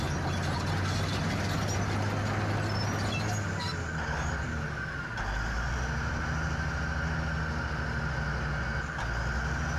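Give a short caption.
Komatsu D375A-5 crawler dozer's six-cylinder turbo-diesel engine running as the machine travels and turns, its pitch rising and falling a few times with the throttle, with high-pitched squeals sliding up and down at times.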